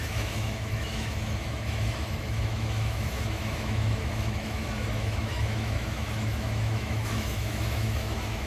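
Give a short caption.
Freight train of ore-laden GDT gondola wagons rolling slowly past, with the steady low hum of a diesel locomotive engine underneath. A few brief, sharp high-pitched noises from the wheels come and go.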